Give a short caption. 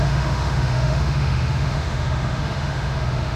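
Freight train going by: diesel locomotives running with a steady low rumble and a constant whine, over the clatter of freight cars rolling on the rails.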